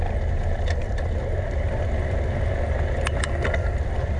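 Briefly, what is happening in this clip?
Riding noise from a camera on a moving bicycle: a steady low wind rumble on the microphone over tyre and road noise, with scattered small clicks and rattles.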